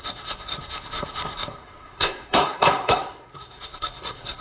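Fresh ginger grated on a fine stainless-steel rasp grater over a glass bowl: quick scraping strokes, several a second. A little past two seconds in come four sharp knocks, then the quick strokes start again.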